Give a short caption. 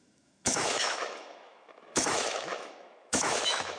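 Three single rifle shots from a WWSD2020 AR-15-type rifle in 5.56 NATO / .223, fired offhand.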